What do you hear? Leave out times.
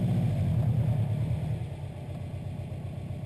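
Subaru WRX's turbocharged flat-four engine running at low speed.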